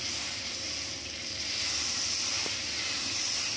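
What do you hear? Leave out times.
Butter sizzling steadily as it melts on a hot tawa griddle.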